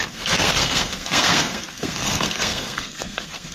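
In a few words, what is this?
leaf litter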